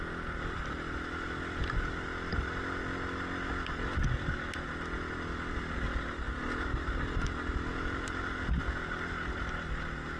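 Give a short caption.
Enduro motorcycle engine running as the bike is ridden over a rough, rocky dirt trail, its pitch rising and falling with the throttle. Several sharp knocks and some clatter from the bike jolting over rocks cut through it now and then.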